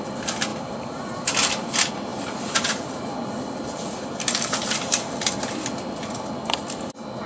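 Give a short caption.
Steady running noise inside the carriage of a Frecciarossa high-speed train.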